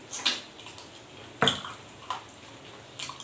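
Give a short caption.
Close-up mukbang eating sounds: wet lip smacks and mouth clicks of chewing roast pork leg.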